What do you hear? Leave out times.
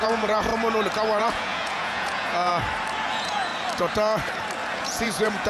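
A TV commentator speaking in short phrases over a steady murmur of a stadium crowd.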